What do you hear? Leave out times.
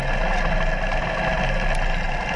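Suzuki DR200's single-cylinder four-stroke engine running steadily at low trail speed, its note wavering as the throttle is opened and closed, over a heavy low rumble on the bike-mounted microphone.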